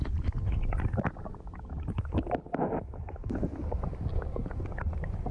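Lake water sloshing and bubbling around an action camera dipped at and below the surface: a low rumble with many small crackles, sounding muffled once the camera is under.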